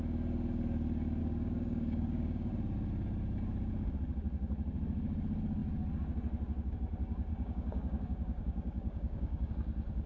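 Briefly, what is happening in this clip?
ATV engine running at trail speed, its pitch rising and falling with the throttle.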